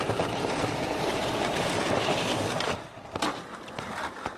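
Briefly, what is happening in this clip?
Skateboard wheels rolling over rough, cracked asphalt with a steady grinding rumble.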